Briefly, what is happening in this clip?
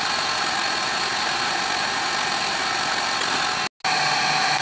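Hand filing and deburring of aluminium plate edges.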